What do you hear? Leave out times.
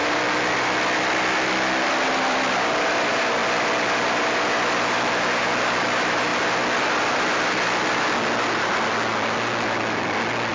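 Manx Norton single-cylinder four-stroke racing engine at full race pace.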